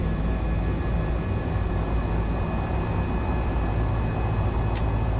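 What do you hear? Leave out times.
Cessna 208B Caravan's Pratt & Whitney PT6A turboprop engine and propeller running steadily.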